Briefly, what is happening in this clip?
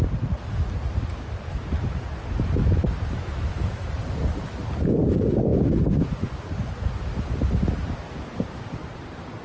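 Wind buffeting the microphone in gusts: a low, rumbling noise that swells and fades irregularly.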